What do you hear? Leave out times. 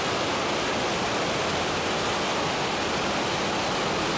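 Fast river water churning through a standing wave of whitewater, a loud steady rushing that does not change.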